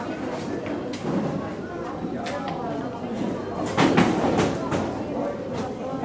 koeln airport, security check - koeln-bonn airport, security check
recorded july 18, 2008.